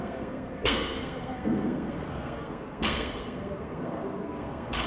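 Sharp knocks echoing in a gym hall: three loud ones about two seconds apart, with a softer knock between the first two.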